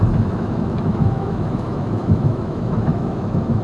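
Steady low rumble of a car's engine and road noise heard from inside the cabin, driving in slow highway traffic.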